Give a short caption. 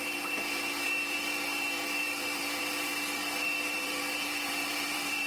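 A motor-driven machine starts up suddenly and runs steadily, an even hum with a higher whine over it.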